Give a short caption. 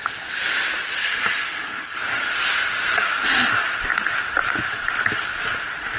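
Steady wind noise on an outdoor camera microphone.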